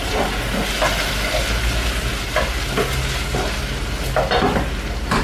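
Green peppers sizzling as they fry in a pan, stirred with a wooden spoon. A few sharp knocks of the spoon against the pan, the loudest near the end.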